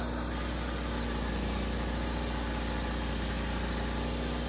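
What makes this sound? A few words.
sawmill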